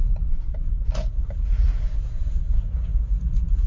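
Steady low rumble of a van rolling slowly, heard from inside the cab, with a few light clicks and rattles.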